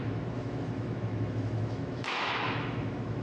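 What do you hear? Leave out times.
Bentwood rocking chair rocking on loose wooden floorboards laid over concrete.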